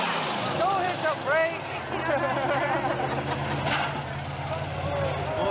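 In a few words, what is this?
truck engine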